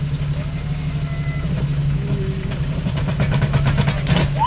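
Jeep Wrangler YJ engine idling steadily as the Jeep creeps over a sandy ledge on its off-road tyres, with a run of light crackling near the end.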